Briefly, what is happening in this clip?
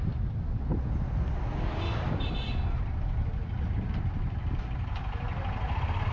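Steady engine rumble and road noise from a vehicle driving.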